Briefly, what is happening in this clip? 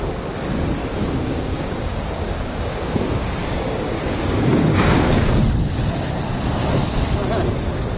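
Breaking surf churning and washing close around the microphone.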